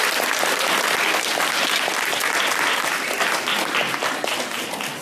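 Audience applauding, the clapping dying away toward the end.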